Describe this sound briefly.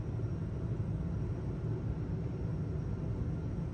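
Steady jet-airliner cabin noise inside a Boeing 777: a loud, even rumble of engines and airflow, with a faint steady high tone above it.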